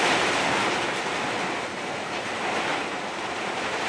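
Gusty storm wind with light rain, a steady rushing hiss that eases off around the middle and builds again near the end.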